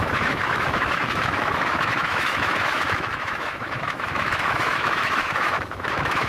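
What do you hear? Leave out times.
Tropical-storm wind and heavy driving rain: a loud, continuous rushing that surges and eases with the gusts, with wind buffeting the microphone.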